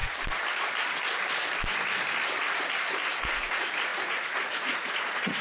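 Audience applauding steadily, with four loud thumps in the first three and a half seconds.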